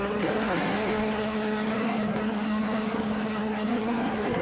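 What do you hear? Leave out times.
English Electric Class 50 diesel locomotives running under power, giving the hoover-like whine the class is known for over a steady engine drone.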